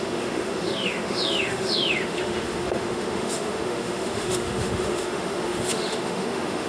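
Honey bees buzzing around an open hive, a steady hum. A few quick falling whistles from a bird sound over it near the start, and there is one sharp tap about two and a half seconds in.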